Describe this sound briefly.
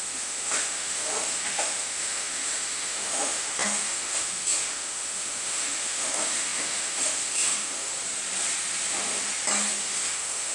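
Cauliflower tomato curry sizzling in a frying pan while a spatula stirs and scrapes through it, with frequent light clinks against the pan.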